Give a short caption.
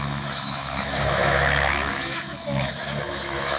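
Align T-REX 700E electric RC helicopter in flight: its main rotor blades beat steadily over a steady high whine. The sound swells louder and falls back several times as it moves about in low passes.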